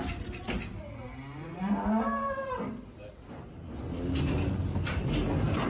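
A bovine in a steel cattle crush gives one long moo, rising and then falling in pitch, after a few sharp knocks near the start.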